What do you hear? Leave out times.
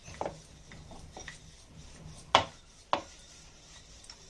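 Wooden rolling pin rolling paratha dough on a wooden board, a low rolling rumble with a few sharp knocks of the pin against the board.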